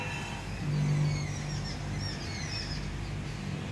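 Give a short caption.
Small birds chirping and calling, many short chirps, over a steady low hum.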